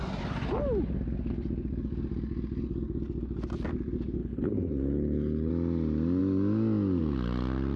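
Rider in leathers sliding across asphalt after a low-side motorcycle crash: a rough, continuous scraping rush with a sharp knock about three and a half seconds in. Then a sport motorcycle's engine runs for about three and a half seconds, its pitch wavering up and down, and cuts off shortly before the end.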